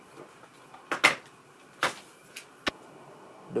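A few sharp clicks and knocks, the loudest a quick double knock about a second in: a laptop's charger cable being plugged in and the laptop handled on a wooden desk.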